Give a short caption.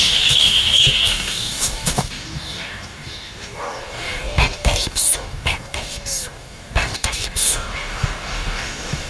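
Birds singing among trees.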